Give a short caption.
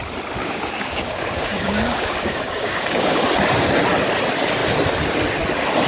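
Swollen river in flood washing and lapping against an earth bank.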